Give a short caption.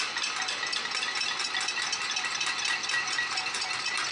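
Many residents across the surrounding apartment blocks banging pots, pans and spoons in a noise protest: a dense, continuous clatter of countless metal strikes with ringing metal tones.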